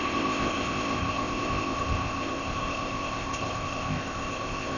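Steady background hum with a steady high whine, and one faint click about three and a half seconds in.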